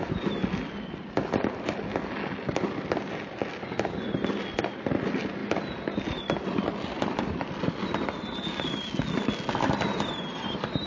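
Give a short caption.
Fireworks going off continuously, near and distant: a steady stream of sharp bangs and crackles from bursting aerial shells.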